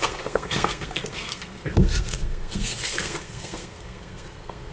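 A sheet of paper picked up off a desk and handled, crackling and rustling, with a dull thump about two seconds in; it settles down after about four seconds.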